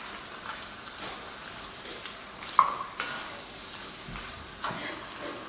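Wooden spatula stirring chunks of beef with spices and creamed coconut in a Dutch oven, with soft scrapes and clicks over a faint frying sizzle. There is one sharper knock on the pot about three seconds in.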